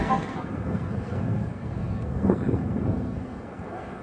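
Trackside outdoor noise with indistinct, far-off voices. A rushing noise, likely wind on the microphone, is loudest at the start and dies down within the first second or so.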